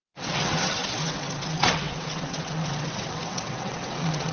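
Chapati sizzling steadily in a nonstick frying pan, with one brief knock about two seconds in.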